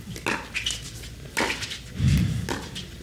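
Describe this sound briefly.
Pickleball paddles striking the hard plastic ball in a rally.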